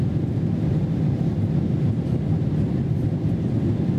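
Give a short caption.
Steady low cabin noise inside a Boeing 777-300ER in descent: the rush of air and engine noise heard from a window seat, unchanging throughout.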